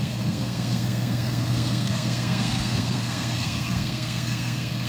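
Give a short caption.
Case IH Axial-Flow 5088 combine harvester working under load while harvesting barley: a steady drone of its engine and threshing machinery.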